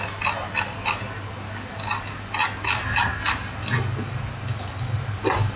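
Clicking of a computer mouse and keyboard: irregular sharp clicks, some in quick runs, over a low steady hum.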